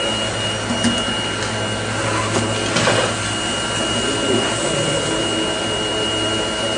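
Squid ring-cutting machine running as whole squid bodies pass through its blades on the conveyor and are sliced into rings. It makes a steady low hum and a high whine, with a few short clicks.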